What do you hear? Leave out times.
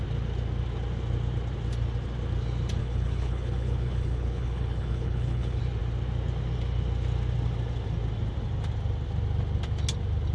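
Cessna 172's piston engine running at low power while taxiing, heard inside the cabin as a steady, even, low drone.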